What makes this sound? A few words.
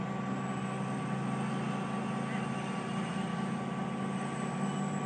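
vehicle engine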